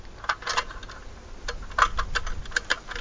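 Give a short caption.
Thin aluminium tabletop slats of a GSI Outdoors Micro Table clicking and rattling irregularly as a support rod is fed through their holes, catching on the slats as it goes.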